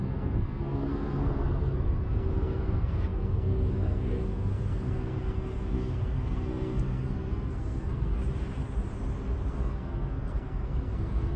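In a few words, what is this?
traffic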